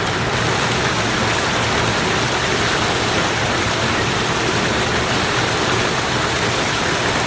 Gutsbezirk Reinhardswald, Deutschland - Steinköhlerpfad Mühlbach01
Gutsbezirk Reinhardswald, Germany, 5 June 2012